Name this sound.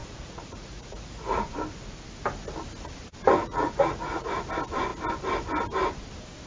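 rotary tool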